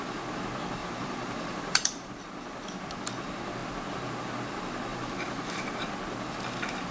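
A glass bowl set down on a table with one sharp knock about one and a half seconds in, followed by a few light clicks of a metal spoon against a plate as sauce is spread, over a steady low hum.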